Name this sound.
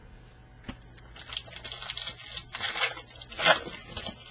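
card pack wrapper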